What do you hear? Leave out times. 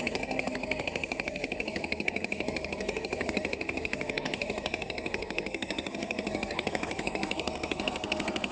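Motorboat engine running steadily as the boat moves along.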